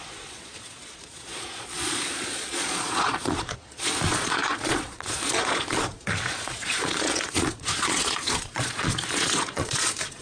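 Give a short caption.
Slime being pressed, squeezed and kneaded by hand, giving rapid crackling and popping of trapped air.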